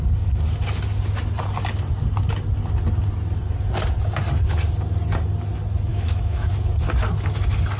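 Crinkling and rustling of thin plastic food-prep gloves and a paper crepe wrapper being handled, in irregular short crackles, over a steady low hum.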